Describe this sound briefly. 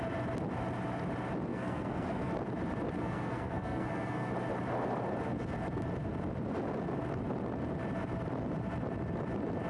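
A boat's engine running steadily under way, a constant low hum with a rush of wind and water over it.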